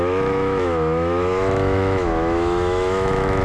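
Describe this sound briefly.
A high-compression Suzuki Raider R150 single-cylinder motorcycle accelerating hard from a start. The engine pitch climbs and drops back at five quick upshifts, which the rider says ran into the rev limiter.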